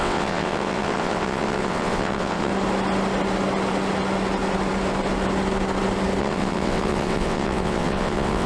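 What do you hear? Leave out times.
International DT466 inline-six diesel engine idling steadily.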